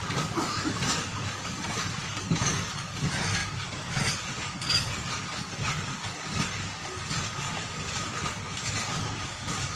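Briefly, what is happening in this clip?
Train running through a station yard, heard from inside a coach at an open window: steady rolling noise with wheels clicking over rail joints and points.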